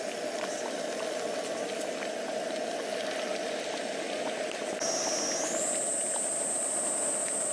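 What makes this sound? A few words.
camping stove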